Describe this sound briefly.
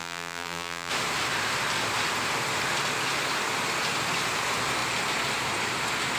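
Yarn-winding machinery in a textile mill running: a steady, even wash of mechanical noise with no distinct knocks or changes.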